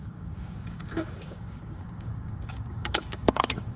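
Electric mobility scooter driving with a low, steady rumble, with a few sharp clicks and knocks near the end.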